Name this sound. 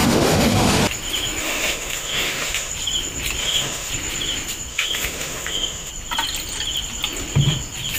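cricket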